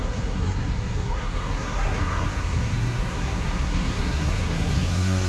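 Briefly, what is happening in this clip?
City street traffic with buses and cars running, a steady low rumble.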